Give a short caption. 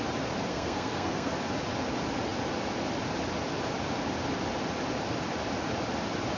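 Small waterfall pouring over rocks into a pool: a steady, unbroken rush of falling water.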